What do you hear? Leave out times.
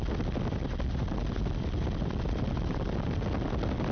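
Helicopter rotor and engine noise heard from inside the cabin: a steady low drone with a rapid, continuous pulsing.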